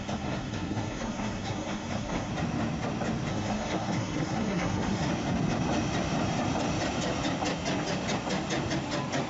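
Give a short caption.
A museum train of coaches rolling past with steady rail noise.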